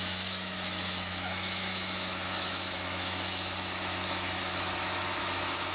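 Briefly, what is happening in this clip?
Diesel engine of a John Deere 9200 four-wheel-drive tractor running steadily under load as it pushes and packs chopped grass silage with a front blade.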